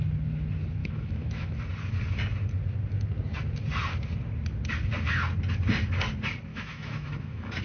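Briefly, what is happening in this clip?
Small plastic Lego pieces being handled and moved into new positions: faint scattered clicks and scrapes.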